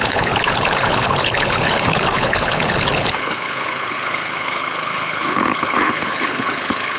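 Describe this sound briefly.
Flowing river water, a steady splashing, trickling rush.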